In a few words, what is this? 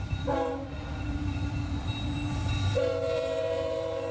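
train horn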